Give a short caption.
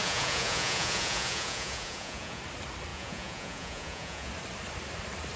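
Steady rush of a mountain stream flowing over rocks.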